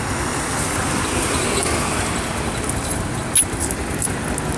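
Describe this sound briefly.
Street traffic noise as a steady hiss.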